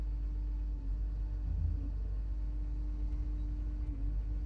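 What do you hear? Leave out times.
SANY STC1000 truck crane's engine running with a steady hydraulic whine as the telescopic boom is being retracted; a boom section is sticking in its retraction.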